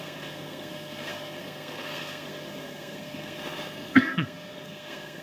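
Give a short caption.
Steady machine hum with a low rush, from the room's aquarium pumps and air conditioning, with faint light ticks of handling.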